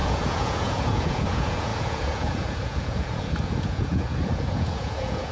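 Ocean surf washing onto the beach as a steady rushing noise, with wind rumbling on the microphone.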